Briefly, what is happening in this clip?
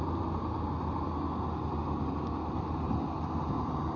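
Maxxi NDR85 Turbo Matic combine harvester working through standing rice.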